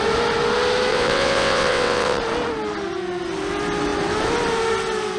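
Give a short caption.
Mini hexacopter's brushless motors and propellers whining, heard from the craft itself, the pitch climbing and dipping with the throttle, over a steady rushing noise.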